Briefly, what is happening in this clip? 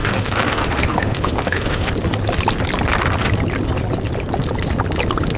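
Steady pouring, trickling water, used as the masking background track of a subliminal affirmation recording.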